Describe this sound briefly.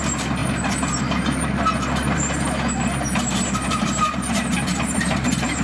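Komatsu D41P crawler bulldozer working under load while pushing a pile of red gravel: steady diesel engine noise with a constant clatter of steel tracks.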